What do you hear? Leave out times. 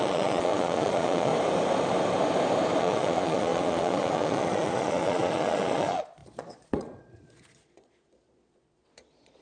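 Hand-held gas torch flame heating a steel drive shaft.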